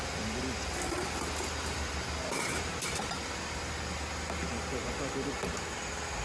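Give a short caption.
Street background: a steady low hum with a few sharp knocks and clatters scattered through it, and faint voices.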